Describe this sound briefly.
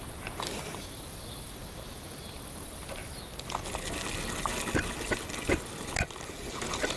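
A small hooked fish splashing at the surface as it is reeled in and lifted from the water, with scattered clicks and knocks of rod and reel handling.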